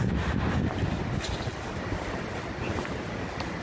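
Steady low rumble of street and traffic noise, with a few soft knocks and rustles of handling in the first second.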